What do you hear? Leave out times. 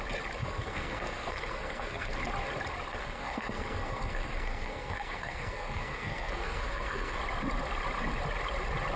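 Flowing river water heard underwater through a camera's waterproof dive housing: a steady, muffled rush with faint scattered clicks and crackles.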